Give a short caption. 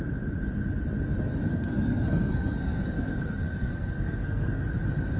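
Space sonification presented as the sound of Neptune.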